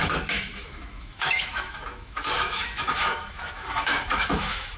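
A handful of faint clicks and taps from multimeter probe tips and test leads being handled and set against a range broiler element's terminals.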